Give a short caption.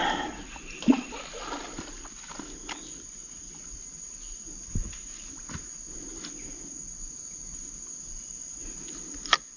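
Steady high-pitched drone of insects in the riverside bush. A few sharp knocks and clicks come from the fishing rod and line being handled as it is cast and set down.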